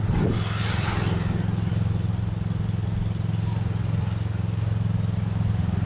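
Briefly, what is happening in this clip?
Engine of a boat coming in to shore, running at a steady low drone that grows slightly louder as it approaches.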